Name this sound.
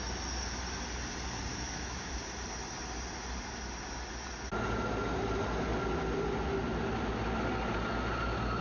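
diesel train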